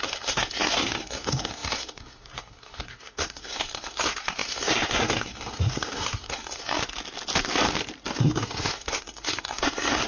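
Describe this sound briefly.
Foil trading-card pack wrappers being torn open and crinkled by hand, a dense crackling full of sharp clicks.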